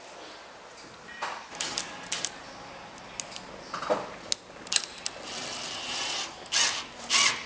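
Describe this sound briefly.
Cordless drill driving screws through a fiberglass boat's deck cap into the hull along the gunwale: scattered clicks and knocks.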